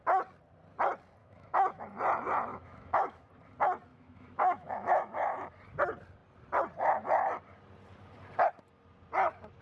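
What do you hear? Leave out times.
Rottweiler barking repeatedly at a protection-training helper.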